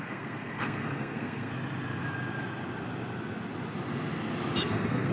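Diesel engine of an Iveco Euromidi CC150 bus running as it approaches along the street among other traffic, a steady low rumble that grows louder toward the end. Two brief sharp sounds stand out, about half a second in and near the end.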